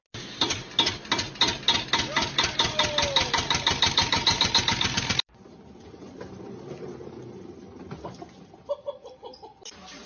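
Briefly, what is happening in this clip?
Cats meowing.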